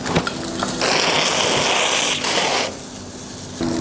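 Cubes of A5 Wagyu beef sizzling in a hot black skillet: a loud hiss that starts suddenly about a second in and cuts off after about two seconds, preceded by a few sharp clicks.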